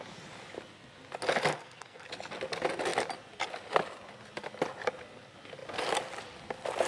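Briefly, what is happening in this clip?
Rustling and handling noises of grooming supplies being picked up and moved, in short irregular bursts.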